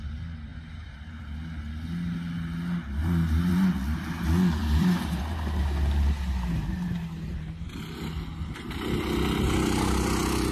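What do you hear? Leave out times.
Suzuki Samurai engine running under hard load.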